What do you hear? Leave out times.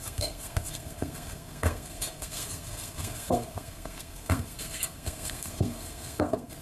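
About a dozen sharp, irregular taps and knocks as a wooden rolling pin and a metal blade strike a countertop while bread dough is rolled flat and cut.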